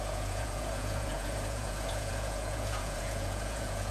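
Steady low mechanical hum with a light even hiss from the running equipment of a home-built continuous alcohol still.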